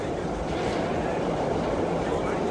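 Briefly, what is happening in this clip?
Vintage BMT Standard subway car running at express speed through the tunnel, heard from inside the car: a loud, steady rumble of wheels on rail and running gear.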